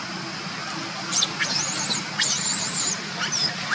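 Baby macaque crying: a string of high, wavering squeals that starts about a second in and keeps going.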